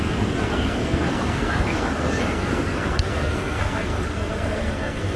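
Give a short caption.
Small surf washing up the beach, with wind on the microphone and faint distant voices of beachgoers.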